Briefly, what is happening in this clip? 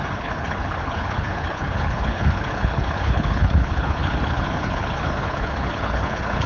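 Fire engine's engine running with a steady rumble and faint hum as the truck idles and moves slowly, with a few louder low bumps.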